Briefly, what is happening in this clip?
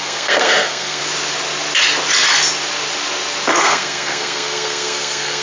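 Aluminium track-saw guide rail being handled on a plywood sheet: about half a dozen separate clanks, knocks and scrapes as it is slid, shifted and set down, some of them quick double knocks.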